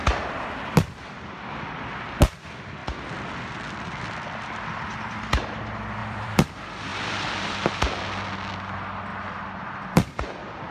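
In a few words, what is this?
fireworks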